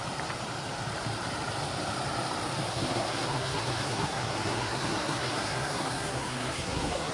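Small mountain creek running in little cascades over rock ledges: a steady rush of water that grows a little louder over the first few seconds.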